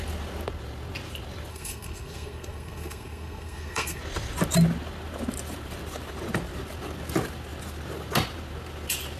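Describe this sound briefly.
Hand tools and metal engine parts clinking and clicking as they are handled and set down.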